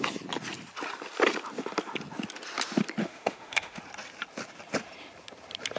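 Husky chewing and tearing at a cardboard parcel: irregular crackles, rips and taps of the cardboard under his teeth.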